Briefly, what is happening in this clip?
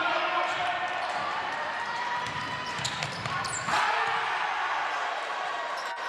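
Live gym sound at a basketball game: a basketball dribbled on the hardwood court among echoing spectators' voices and shouts.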